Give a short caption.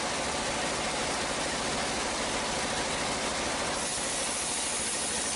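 Sawmill band saw running and cutting lengthwise through a dry hardwood log, a steady loud mix of blade rasp and machine drive.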